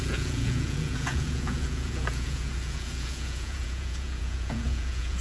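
Steady low rumble of a car's running engine heard from inside the cabin, with a few faint light ticks.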